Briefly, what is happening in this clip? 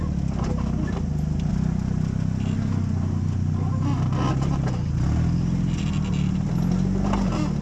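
Rock-crawler buggy engine running at low revs, its pitch rising and falling with the throttle as it crawls over rock, with a few sharp knocks from the rig.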